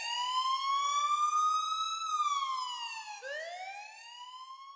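Siren wailing: its pitch climbs slowly for about two seconds, slides down, then drops back low and climbs again about three and a half seconds in, growing fainter toward the end.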